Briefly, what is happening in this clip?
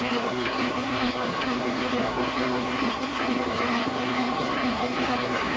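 Electric stand mixer running steadily, its whisk attachment whipping egg whites, with an even motor hum.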